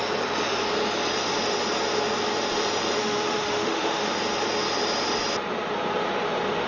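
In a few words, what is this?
welder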